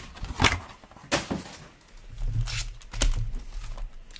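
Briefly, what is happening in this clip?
Foil hockey card packs being torn open and their wrappers crinkled, in a series of short rustling bursts.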